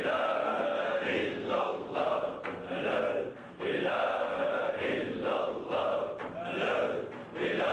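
Group of men chanting a Sufi dhikr together, loud and rhythmic. The chanted phrase breaks off briefly for breath about every four seconds.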